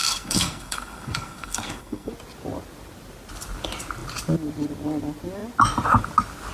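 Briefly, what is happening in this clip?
Spoon scooping and stirring through dry rolled oats in a mixing bowl.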